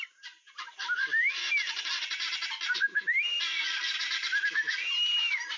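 A roosting flock of guineafowl calling: a loud, rapid rattling chatter with repeated whistle-like notes that rise and fall every second or two.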